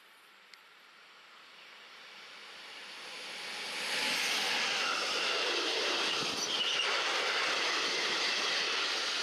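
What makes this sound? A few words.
freight train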